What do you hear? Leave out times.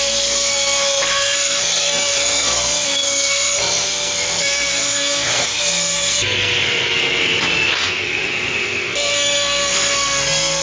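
Table saw running and ripping hardwood boards lengthwise into strips, a steady blade whine over the hiss of the cut.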